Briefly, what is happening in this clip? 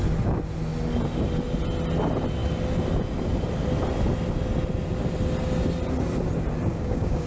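Hydraulic pump of a custom hydraulic RC excavator whining steadily under load as the bucket digs soil.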